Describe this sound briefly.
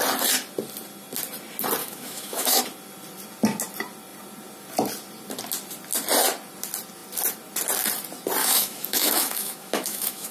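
Table knife spreading thick boiled condensed milk over a crisp wafer cake sheet: a long string of short, irregular scrapes and taps of the blade on the wafer.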